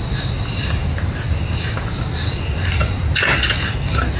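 Clear plastic blister pack of a phone battery handled and knocked against a tabletop: a sharp click about three and a half seconds in and a louder one at the very end, over a faint steady high whine in the background.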